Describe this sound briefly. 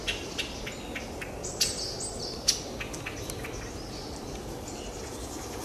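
Pale thrush giving short, harsh 'jakkya' calls, a few in quick succession at a time with pauses between.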